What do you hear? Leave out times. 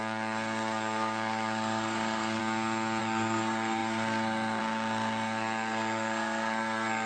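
Small gasoline engine of a hybrid pentacopter drone running steadily in flight, its pitch holding even throughout.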